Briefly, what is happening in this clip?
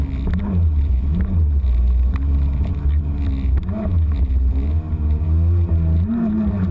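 Kawasaki Jet Ski personal watercraft running at speed, its engine rising and falling in pitch again and again as the throttle works through turns, with a heavy low rumble of wind and rushing water over it.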